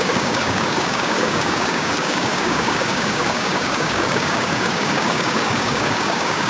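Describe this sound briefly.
Small, shallow stream running over a little cascade: a steady rush of flowing water, even throughout.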